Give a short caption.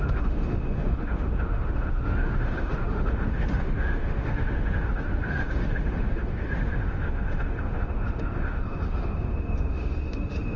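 Wind rushing over the microphone with the engine and road noise of a maxi-scooter on the move.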